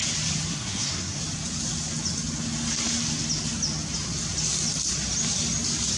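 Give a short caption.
A steady low drone of a distant motor, with faint brief high crackles now and then.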